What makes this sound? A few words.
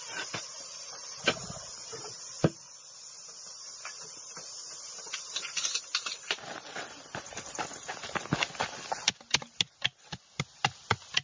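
knocking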